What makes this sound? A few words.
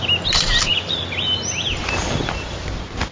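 bird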